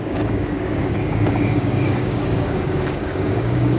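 An engine running with a low, steady hum that grows a little louder about a second in.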